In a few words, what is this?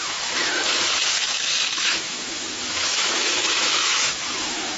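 rustling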